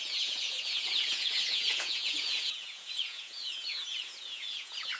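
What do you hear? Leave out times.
A flock of young joper chickens peeping in a dense, continuous chorus of high-pitched calls.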